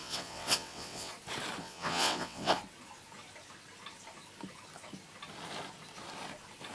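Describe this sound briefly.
Antique twin-weight Vienna wall clock ticking steadily.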